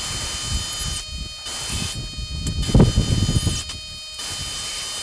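Corded portable band saw running in short spells with a steady motor whine while it is handled against a steel channel beam, with a heavy thump about three seconds in.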